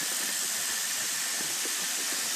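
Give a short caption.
A motor-driven sheep-shearing handpiece runs steadily and loudly as it cuts through a sheep's fleece.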